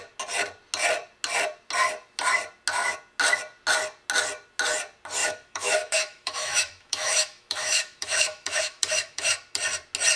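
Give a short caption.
Hand files rasping on the steel head of a lath hammer held in a vise, stroke after stroke.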